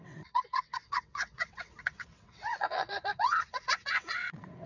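A young child laughing hard in quick high-pitched bursts that rise into squealing whoops, then cutting off suddenly near the end.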